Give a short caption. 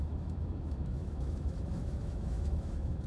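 Car driving on a snow-covered road, heard from inside the cabin: a steady low rumble of engine and tyres.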